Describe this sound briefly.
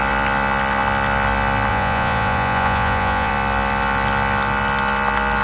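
Outin Nano portable espresso machine's 20-bar pump running with a steady, even hum while it brews a shot of espresso.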